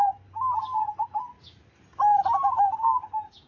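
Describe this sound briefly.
Zebra dove (perkutut) cooing.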